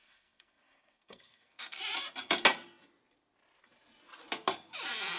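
A railroad car's hinged metal equipment panel being swung shut and then opened again. There are two loud scraping sweeps about three seconds apart, sharp metal clacks around the first, and a scrape that falls in pitch on the second.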